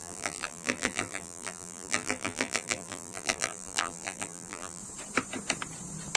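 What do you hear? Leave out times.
Knife slicing peeled potatoes thinly on a wooden chopping board.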